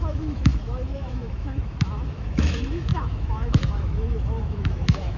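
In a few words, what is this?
knocks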